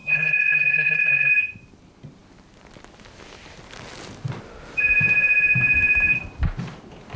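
Telephone ringing twice: two rings of a steady two-tone warble, each about a second and a half long, a few seconds apart.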